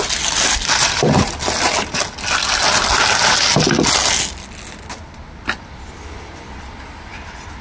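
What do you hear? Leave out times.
Plastic bags crinkling and rustling as wrapped parts are handled and pulled out of a cardboard box with a moulded pulp insert, with a few light knocks of plastic against the packaging. The rustling comes in two spells.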